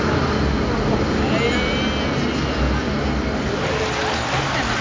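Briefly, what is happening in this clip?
Fountain water jets splashing steadily into the basin, with indistinct voices of people talking in the background.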